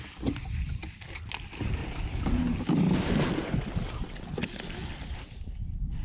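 Handling noise on a plastic fishing kayak: jacket fabric rustling and gear knocking about irregularly, with the loudest bump about two and a half seconds in.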